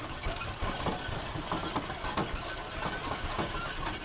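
Engine of a vehicle towing a sled at speed through snow, under a steady rushing noise with frequent irregular knocks as the ride jolts over the snow.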